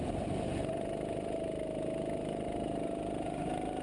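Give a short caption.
Go-kart engine running hard under the driver, its pitch dipping and rising as the throttle is lifted and reapplied through the corners.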